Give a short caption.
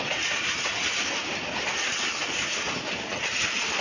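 Pakistan Railways HBU-20 diesel-electric locomotive passing close by, hauling a passenger train.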